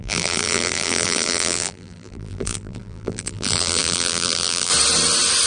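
DeWalt cordless electric ratchet running in reverse on a long socket extension, backing out the motorcycle's seat bolts: two steady motor whirs, the second longer, with a few light clicks between.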